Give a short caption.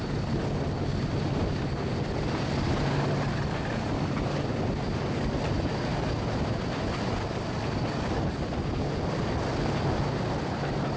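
Class 55 Deltic diesel locomotive under way, heard from the train: a heavy engine note from its two-stroke Napier Deltic engines mixed with wheel-and-rail noise and a steady high whine.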